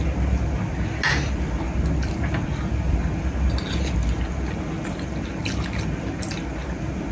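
Eating sounds from a mukbang: wet chewing and small mouth sounds of biryani being eaten. A metal spoon clinks sharply on a ceramic plate about a second in and again near the end, with lighter scraping ticks in between.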